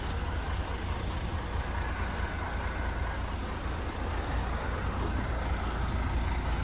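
Large road vehicle's engine running with a steady low rumble and an even wash of road noise.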